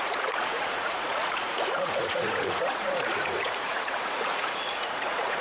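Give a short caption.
Shallow river current running steadily through a riffle, with a few brief louder splashes, one of them a hooked fish breaking the surface.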